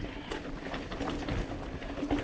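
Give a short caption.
Commencal Meta TR 29 full-suspension mountain bike riding down rough, rocky singletrack: tyres crunching over rock and dirt, with the bike rattling and knocking over bumps all the way, a steady buzz underneath, and wind on the microphone.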